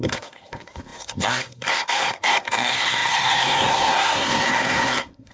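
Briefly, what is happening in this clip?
Cordless DeWalt drill running under load as it drives a clamp-on tyre tool at a tractor wheel rim.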